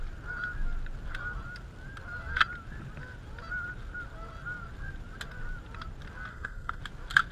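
A flock of geese honking and clucking in a steady stream of short calls, with a few sharp clicks.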